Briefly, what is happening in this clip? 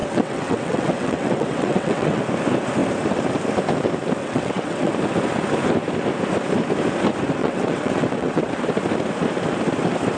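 Motorcycles riding in a group: a steady rush of wind on the microphone over the running engines, heard from a camera on a moving motorcycle.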